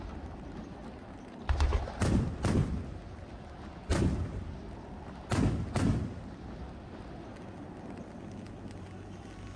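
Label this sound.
fireworks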